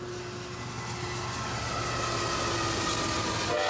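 Two GE ET44AC diesel-electric locomotives leading a freight train approach and pass, their engines a steady drone that grows louder. About three and a half seconds in, a multi-chime locomotive air horn starts to sound.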